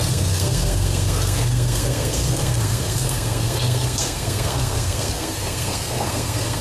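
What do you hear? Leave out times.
Water boiling around eggs in a saucepan over a gas burner, a steady low bubbling rumble.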